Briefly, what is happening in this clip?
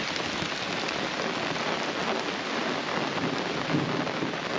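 Heavy rain falling steadily: a dense, even hiss of rain with many small close drop hits.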